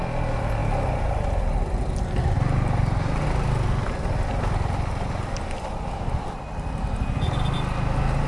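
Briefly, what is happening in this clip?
Yamaha 155 cc single-cylinder motorcycle engine running on the road, its pitch rising and falling several times as it revs and shifts, over steady wind and traffic noise.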